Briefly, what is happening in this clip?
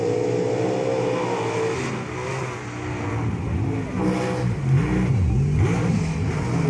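Ford and Dodge pickup truck engines at full throttle, racing side by side through a flooded mud pit.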